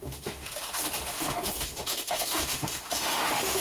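Clear plastic bag around a plastic model-kit sprue rustling and crinkling as it is picked up and handled, with small clicks and crackles, growing louder toward the end.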